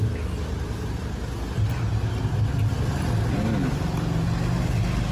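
Street traffic: a vehicle engine running with a low, steady drone, and a short tone that rises and falls about three and a half seconds in.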